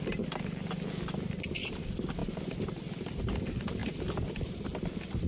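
A camel pulling a rubber-tyred cart along a sandy dirt track: a run of irregular footfalls and knocks over the low rumble of the cart rolling.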